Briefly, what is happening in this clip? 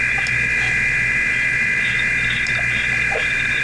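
Night chorus of frogs.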